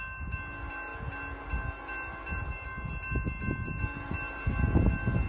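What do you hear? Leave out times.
EMD SD70ACe diesel locomotive approaching.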